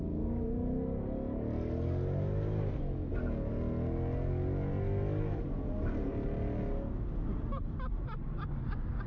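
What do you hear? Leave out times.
Ford Mustang GT's 5.0 L V8 through a Corsa Xtreme catback exhaust under hard acceleration. The revs climb and drop back at the gear changes.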